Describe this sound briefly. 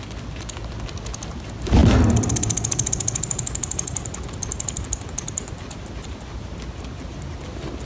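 Guinea pig bumping against its plastic hideout with a thump.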